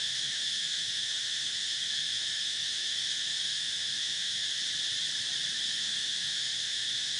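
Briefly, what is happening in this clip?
A steady, unbroken high-pitched insect chorus droning without pause.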